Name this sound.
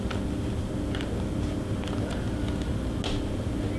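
plastic sheet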